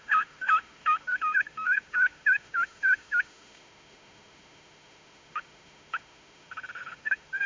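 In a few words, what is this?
turkey call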